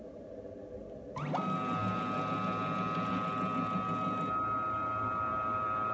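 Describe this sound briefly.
NEMA23 stepper motor driving a left- and right-hand ball screw linear module.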